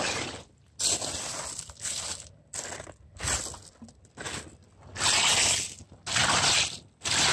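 Wet gravel and small fossil-bearing stones scraping and rattling in a mesh sifting screen as a hand rakes through them, in a series of short crunching scrapes with brief pauses between.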